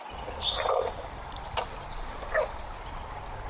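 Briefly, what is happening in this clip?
Outdoor ambience fading in, with a steady low rumble under a few short animal calls.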